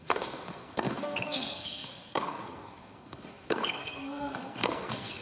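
A tennis rally on an indoor hard court: a racket strikes the ball five times, a second or so apart, and sneakers squeak sharply on the court between shots.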